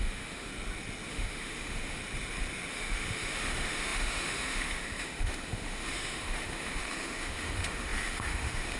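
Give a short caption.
Wind buffeting a body-worn action camera's microphone over the steady wash of small breaking surf.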